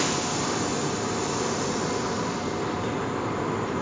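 Sudden loud hiss of air from a Keihan 2200-series electric train as its air brakes release, fading over about two seconds, over the steady rumble of the train as it starts to pull away from the platform.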